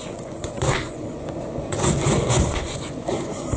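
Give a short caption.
Kitchen knife finely shredding a crisp white cabbage on the worktop: runs of quick crunchy slicing cuts in short bursts with brief pauses between them.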